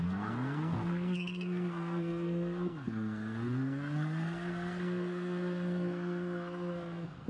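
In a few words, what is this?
car engine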